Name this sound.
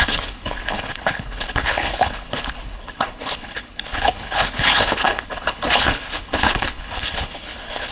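card packaging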